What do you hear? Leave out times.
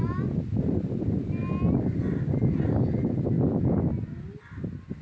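A young boy reading aloud from a book, sounding out the text, with birds chirping in the background.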